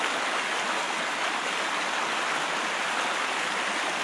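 Steady soft hiss of lapping lake water, even throughout, with no distinct paddle splashes standing out.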